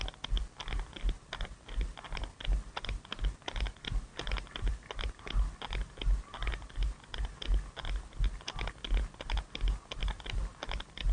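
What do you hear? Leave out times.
A runner's footfalls jolting a head-mounted action camera.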